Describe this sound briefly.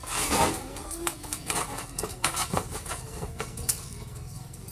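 Irregular knocks and clatter of roofing work on timber rafters.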